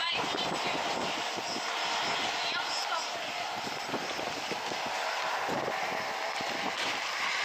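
Outdoor roadside ambience: a steady noise of passing traffic and wind with people's voices over it, and a single sharp click about seven seconds in.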